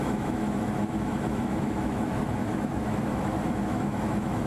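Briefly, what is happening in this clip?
Steady, loud drone of a fighter jet heard from inside the cockpit: engine noise and air rushing over the canopy, with a constant low hum.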